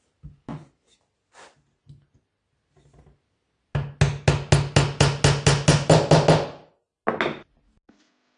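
A steel hammer tapping a glued wooden rod into a drilled hole in a pine board: a quick run of about fourteen blows at about five a second, then one more strike. A few light knocks come earlier as the glue bottle and rod are handled.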